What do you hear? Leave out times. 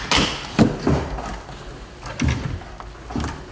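Handling noise from a wooden observation beehive: a series of irregular knocks and clicks.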